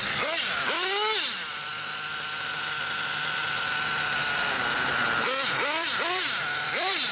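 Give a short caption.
Remote-control model superbike's motor whining in repeated sweeps, rising in pitch as it speeds up and falling away as it slows, with a few short bursts close together.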